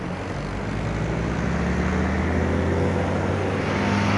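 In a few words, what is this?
road traffic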